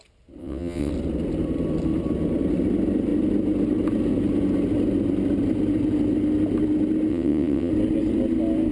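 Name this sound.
outboard motor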